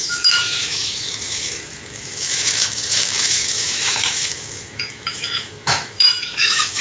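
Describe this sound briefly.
An egg being opened into a drinking glass: scattered light taps and scrapes of shell and a spoon against the glass.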